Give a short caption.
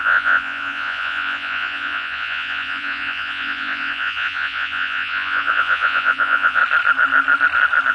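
A night breeding chorus of frogs and toads after heavy rain, including Asian common toads. Long, rapid trills overlap and take turns.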